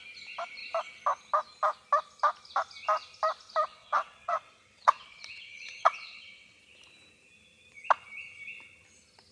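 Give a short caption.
Wild turkey yelping.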